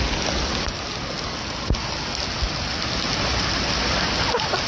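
Steady hiss of falling rain, with two brief knocks in the first two seconds. Near the end a husky gives a few short yips.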